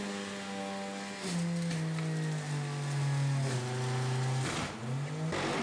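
Centrifugal juicer's high-speed motor running loud with a steady hum, its pitch sinking in steps as carrots are pushed down the chute onto the spinning blade and slow it. About two-thirds of the way in, a harsh loud grinding rush takes over as produce is shredded.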